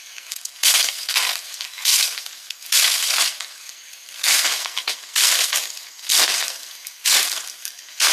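A series of about eight sharp crunching strokes, roughly one a second, each dying away quickly.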